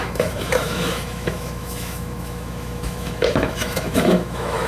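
Hard plastic and metal housing of a Hamilton Beach breakfast burrito maker being handled and turned over on a countertop: a knock at the start, a few light clicks, and a sharper knock about three and a half seconds in.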